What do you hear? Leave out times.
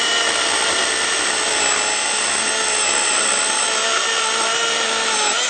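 Greenworks Digipro 40V brushless battery chainsaw cutting through a stump close to the ground in three runs.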